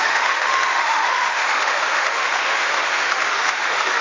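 Audience applauding steadily: many hands clapping together in a dense, even stream.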